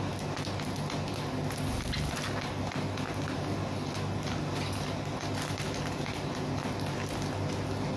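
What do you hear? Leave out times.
Gouldian finches and a diamond dove pecking at and husking seed from a dish: a faint, steady stream of small irregular clicks and cracks over a low hum.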